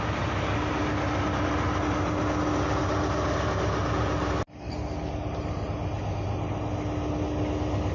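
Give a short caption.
GWR High Speed Train with a Class 43 diesel power car running at the platform: steady diesel engine note over rumble of wheels on rail.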